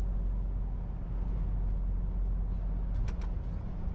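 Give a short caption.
MAN truck's diesel engine running steadily under way, a low drone over road noise.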